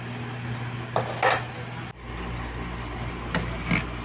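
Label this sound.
water pouring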